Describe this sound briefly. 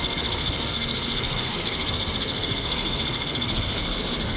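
Dusk chorus of forest insects: several steady, shrill high-pitched calls over a constant rush of waterfall noise.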